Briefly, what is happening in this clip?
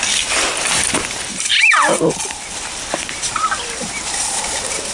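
Lions calling.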